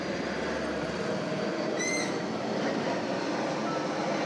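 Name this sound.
background noise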